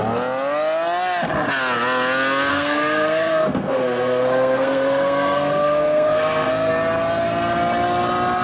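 Lamborghini Aventador SVJ Roadster's 6.5-litre V12 at full throttle from a drag-race launch, revs climbing fast with quick upshifts about 1 and 3 seconds in, then pulling steadily higher as the car runs away down the strip. The Bugatti Chiron Sport's quad-turbo W16 accelerates alongside.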